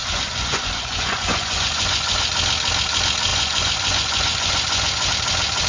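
BMW M20B20 straight-six engine idling steadily. It has a badly worn camshaft, the fault behind its poor running.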